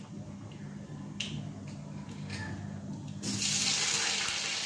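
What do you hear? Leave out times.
Chopped ridge gourd, pointed gourd and pumpkin hitting hot oil in a steel kadai.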